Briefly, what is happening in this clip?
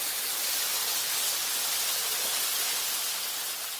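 Small waterfall splashing down a rocky gully into a shallow stream.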